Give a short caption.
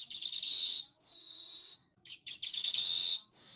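Weaver birds calling.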